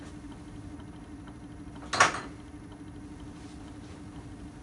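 A single short, sharp knock about two seconds in, as of a hard object being handled or set down, over a steady low hum.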